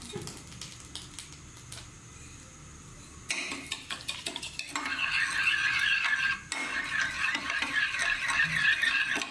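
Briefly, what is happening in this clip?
Two eggs cracked on the rim of a ceramic bowl, heard as two sharp knocks among a few lighter taps.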